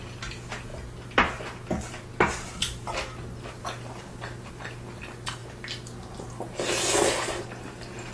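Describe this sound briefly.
Close-miked eating sounds.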